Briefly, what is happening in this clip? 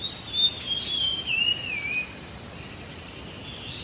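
Woodland ambience of birdsong.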